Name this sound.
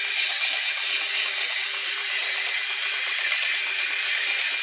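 hiss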